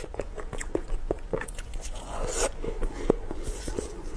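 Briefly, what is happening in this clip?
Close-miked eating of a soft cream-filled durian pastry: bites and wet chewing.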